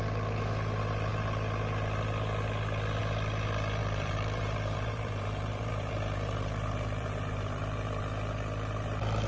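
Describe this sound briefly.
Diesel tractor engine running steadily at low speed.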